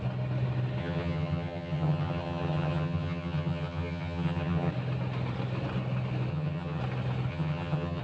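Diesel engine of a 1550 rice combine harvester running steadily as the machine drives slowly along, a loud, even low drone.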